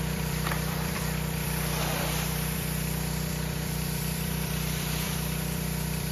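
Pressure washer running steadily with a constant motor hum, its water jet hissing as it blasts the boat's deck.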